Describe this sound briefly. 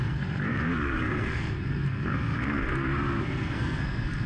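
Motocross bike engine heard from on board while racing, the revs rising and falling again and again as the rider accelerates, shifts and rolls off through the track's straights and corners.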